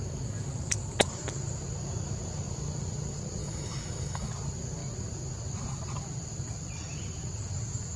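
Steady high-pitched drone of insects over a low steady rumble, with two sharp clicks about a second in and a fainter one near the end.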